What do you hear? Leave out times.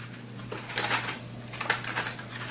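A few soft knocks and rustles of small snack containers and packaging being handled, scattered through, over a steady low hum.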